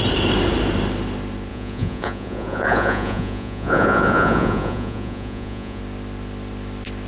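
Soft breathy exhalations right against a small microphone: one at the start and another about four seconds in, with a sharp click about two seconds in and a few small clicks near the end.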